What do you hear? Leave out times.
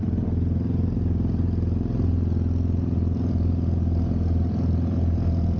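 Suzuki SkyDrive Crossover scooter's 113cc single-cylinder engine running hard at a steady, constant pitch while climbing a dirt trail.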